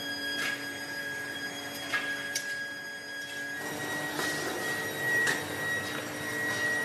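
Factory machinery running with a steady high whine and a lower hum, broken by several sharp metal knocks. The whine steps up in pitch a little over three seconds in.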